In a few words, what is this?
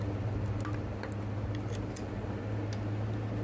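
screwdriver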